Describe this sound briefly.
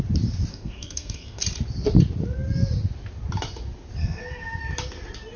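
Cloth cover being pulled tight and fastened over a wine fermenter: fabric rustling and flapping, with irregular bumps and sharp clicks of handling.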